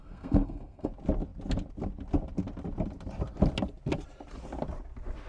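Handling noise from hoses and fittings on a 12-volt RV water pump: irregular light knocks, clicks and rubbing, a few a second, as plastic hose fittings are hand-tightened onto the pump.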